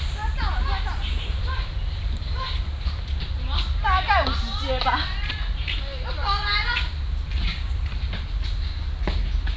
蛤板灣, Hsiao Liouciou Island - Birds singing
Birds singing
Binaural recordings
Sony PCM D100+ Soundman OKM II
Pingtung County, Taiwan, 2 November